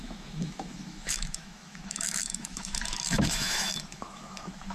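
Handling noises in a plastic kayak: scattered clicks and rustles from rod and gear, with one dull thump about three and a half seconds in.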